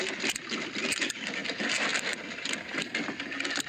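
Wire-mesh fish trap rattling and clattering as it is handled in a wooden canoe, with many irregular clicks and knocks.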